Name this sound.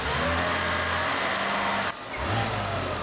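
car exhaust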